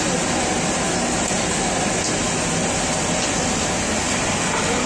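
Steady hum and hiss of street background noise, with a few faint clicks.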